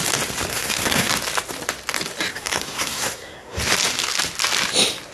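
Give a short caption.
Plastic bubble wrap crinkling and crackling as a utility knife slits it and hands pull it open.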